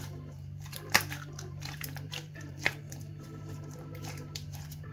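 Glossy no-glue paint slime squeezed and kneaded in the hands, giving wet clicks and pops. The loudest come about a second in and near three seconds, with smaller ones between.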